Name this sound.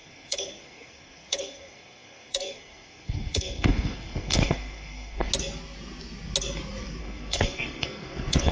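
timer tick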